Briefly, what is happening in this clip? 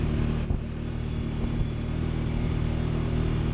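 CFMoto CForce 550 ATV's single-cylinder engine running steadily as the quad rides along a trail, the engine note easing briefly a few times.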